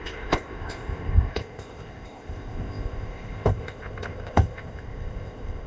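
A metal hook latch on a wooden shed door being unfastened and the door handled: a scattering of sharp metallic clinks and knocks. Low wind rumble buffets the microphone throughout.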